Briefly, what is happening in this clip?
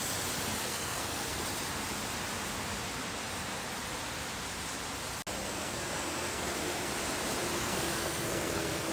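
Steady hiss of heavy rain and tyres spraying on a wet freeway, with the low engine sound of passing trucks swelling now and then. The sound breaks off briefly a few times where clips are joined.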